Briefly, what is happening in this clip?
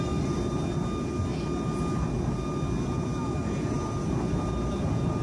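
Cabin noise of the C-27J Spartan's two Rolls-Royce AE 2100 turboprop engines running while the aircraft taxis.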